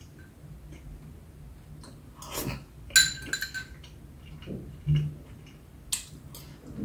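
Metal fork clinking against a ceramic noodle bowl, in a quick cluster of light chinks about three seconds in and once more just before the end.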